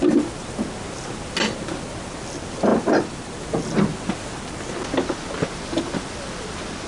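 Hand tools and steel parts of a Land Rover Series 3's steering gear clinking and knocking during dismantling: about eight short, separate metallic knocks at irregular intervals, two close together about three seconds in.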